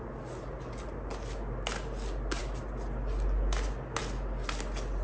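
A tarot deck being shuffled by hand in an overhand shuffle: a soft, continuous rustle of cards with a few sharp card snaps. A low rumble swells about three and a half seconds in.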